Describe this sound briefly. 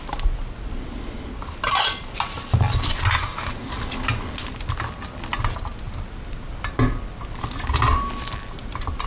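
1930s Wyandotte pressed-steel toy dump truck being handled: scattered, irregular clinks, knocks and rattles of thin sheet metal, some with a brief metallic ring.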